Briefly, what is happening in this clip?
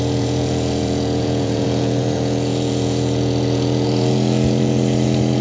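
Percussive massage gun running against the muscles of the upper back.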